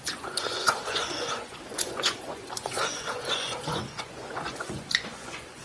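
Close-up wet chewing and lip-smacking of a person eating, with irregular clicks and pops, and fingers picking through rice and soft boiled pork stomach.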